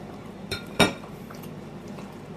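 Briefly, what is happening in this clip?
Light clicks and scrapes of a metal fork in a cup of instant noodles.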